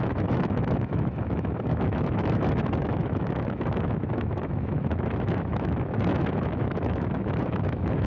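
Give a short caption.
Steady rush of wind and road noise from a car travelling at motorway speed, with wind buffeting the microphone.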